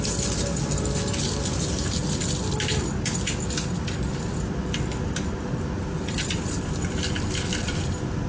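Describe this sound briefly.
Kittens scampering and pouncing on dry dirt, leaves and twigs while chasing a dangling feather toy: scattered light patter, scuffs and clicks at irregular moments.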